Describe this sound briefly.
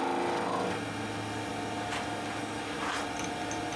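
Turning gouge cutting a spinning cherry-wood blank on a Delta wood lathe, a scraping cut.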